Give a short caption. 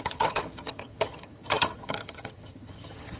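Plastic screen bezel of an HP EliteBook 8540w being pressed onto the display lid by hand: a string of irregular sharp plastic clicks and snaps as it seats around the edges.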